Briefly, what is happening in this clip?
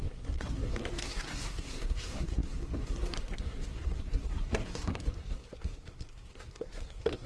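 Mountain bike riding fast down a rough dirt singletrack: a steady low rumble of wind buffeting the microphone, with the rattle and many sharp knocks of the bike jolting over roots and bumps.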